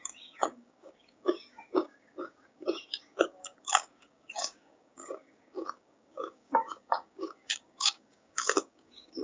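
Close-miked chewing of a mouthful of food, steady at about two chews a second, with sharp wet smacks from the lips and mouth.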